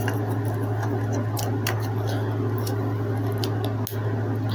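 A steady low hum with a few faint, short clicks of small plastic packaging being handled; the sharpest click comes about four seconds in.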